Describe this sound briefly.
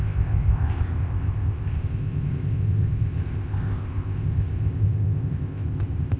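Dublin Bus city bus running, with a steady low engine and road rumble.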